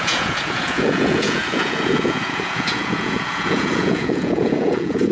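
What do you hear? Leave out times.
Kubota M6040 tractor's diesel engine running under load while pulling a disc plough through the soil, with scattered sharp clicks and knocks.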